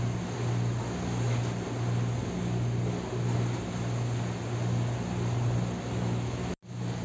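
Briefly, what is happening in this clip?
A tour boat's engine running under way with a steady low drone that pulses evenly, over the rush of water along the hull and some wind.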